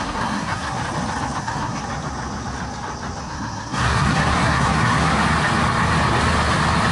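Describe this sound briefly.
Boat engine running at low revs.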